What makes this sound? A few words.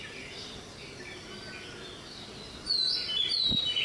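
songbird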